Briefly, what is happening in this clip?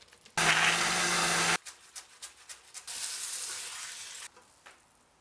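A few light clicks as green chillies drop into a blender jar.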